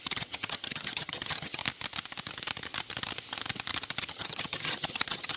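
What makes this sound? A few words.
firework fountain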